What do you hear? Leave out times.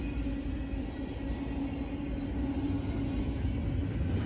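Freight cars of a long mixed manifest train rolling past close by: a loud, steady rumble of steel wheels on the rails that holds for the whole stretch.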